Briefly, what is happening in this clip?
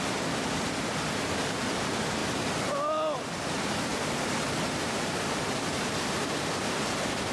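Class V whitewater rushing down a steep rocky cascade: a steady, loud roar of water.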